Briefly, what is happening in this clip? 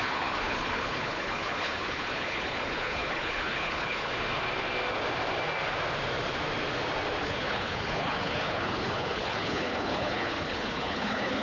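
Boeing 767-300ER's twin jet engines at takeoff power.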